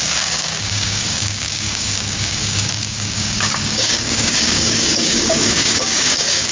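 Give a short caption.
Leafy greens sizzling as they fry in an aluminium karahi, with a metal spatula clicking and scraping against the pan as they are stirred.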